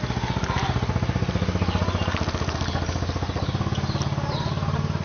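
A small engine running with a fast, even throb; its pitch steps up about four seconds in.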